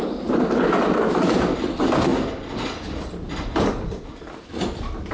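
Hand cart being wheeled over a pier and onto a metal boarding ramp, rattling and clattering with repeated irregular knocks, over a low steady rumble.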